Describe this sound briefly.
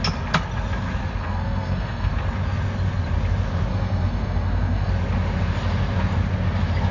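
Heavy diesel machinery running steadily with a low hum.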